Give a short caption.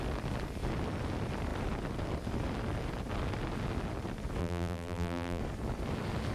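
3DR Solo quadcopter's propellers and motors, heard through its on-board camera: a steady loud rush of noise with a low hum under it, mixed with wind buffeting the microphone.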